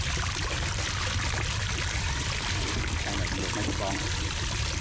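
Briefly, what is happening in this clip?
Water pouring and splashing out of a 20-litre plastic water-jug fish trap as it is lifted from the water and drains through its funnel openings.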